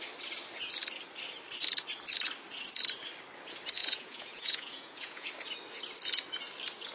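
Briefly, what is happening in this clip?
Long-tailed tit calling.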